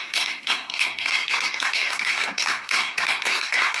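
Group of people clapping together in a steady rhythm, about three claps a second.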